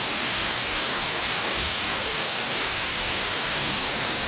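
Loud, steady static hiss with no other sound in it: a noise glitch in the recording's audio track.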